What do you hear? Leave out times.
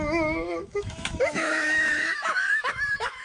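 People laughing and yelling.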